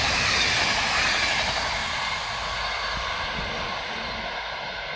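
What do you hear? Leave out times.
An EU160 (Newag Griffin) electric locomotive hauling an Intercity passenger train passes at speed.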